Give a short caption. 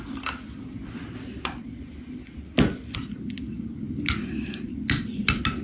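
Irregular light clicks and taps of kitchen utensils against dishes while a sauce is prepared by hand.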